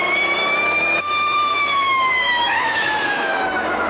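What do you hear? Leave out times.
Police car siren wailing.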